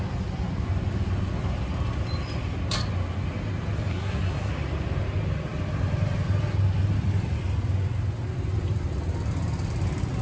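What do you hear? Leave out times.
Steady low rumble of street traffic and running engines.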